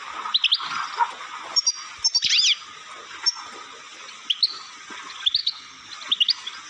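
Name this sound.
songbird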